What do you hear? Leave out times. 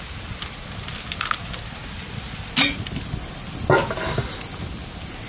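Wood fire crackling softly with small scattered ticks.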